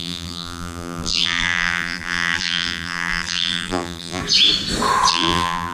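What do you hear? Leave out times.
Birds calling and chirping.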